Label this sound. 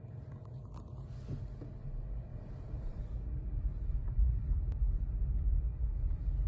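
car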